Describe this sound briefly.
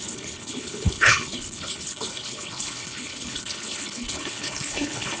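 Thin stream of tap water running into a stainless steel mesh strainer of short-necked clams in a bowl in the sink, rinsing them before purging them of sand.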